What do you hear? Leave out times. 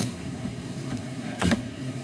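Plastic cutter slicing through kinetic sand: irregular crisp clicks as the blade presses down through the block, over a faint steady hum.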